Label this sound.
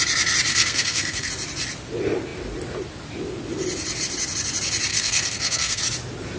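blending stump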